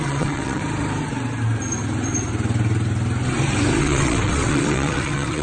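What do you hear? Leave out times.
Honda motorcycle engine running steadily while the bike is ridden along a road, with wind noise over the microphone.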